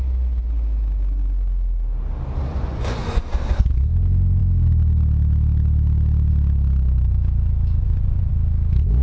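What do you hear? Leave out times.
Mitsubishi Lancer Evolution X's turbocharged 2.0-litre four-cylinder idling through its stock exhaust.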